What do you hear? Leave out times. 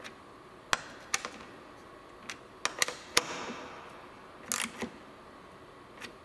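Hand ratchet with a 10 mm socket clicking in short bursts as it tightens the tail light's mounting bolts, with a few single sharp clicks in between.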